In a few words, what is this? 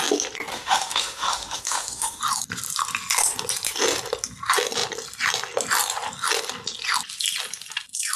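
chewing candy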